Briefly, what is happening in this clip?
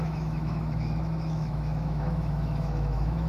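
Volvo 200 hydraulic excavator's diesel engine running steadily as the machine works.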